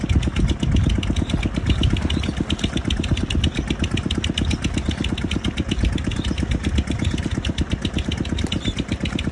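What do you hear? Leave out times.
A small engine idling steadily with an even, fast pulse.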